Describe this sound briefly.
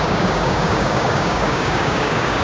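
Mountain stream rushing over rocky rapids.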